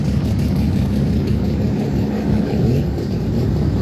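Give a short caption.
Many Mazda rotary-engined cars running together at low speed as a procession rolls along, giving a steady, continuous mass of engine noise.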